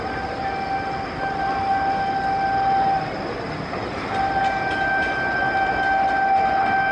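Electric locomotive's air horn sounding two long, steady blasts, the second starting about a second after the first ends, over the rising rumble of an approaching passenger express train.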